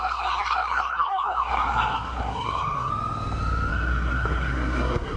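Emergency vehicle siren on a fast yelp that changes about two seconds in to a slow wail, rising and then falling away. A motorcycle engine, the rider's Yamaha MT-07 parallel twin, runs underneath as the bike moves off.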